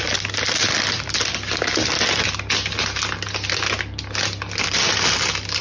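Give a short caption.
Plastic food packaging crinkling as it is handled: a bag of frozen chips and a plastic fishcake tray.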